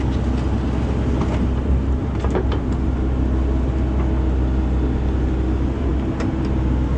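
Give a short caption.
Excavator's diesel engine running steadily while the bucket digs a trench.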